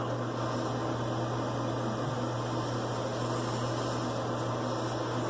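Steady electrical hum with a faint hiss. Near the end come a few faint scrapes of a straight razor over lathered stubble.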